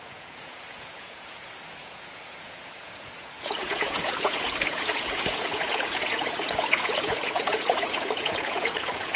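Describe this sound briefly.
Shallow stream running and splashing over rocks.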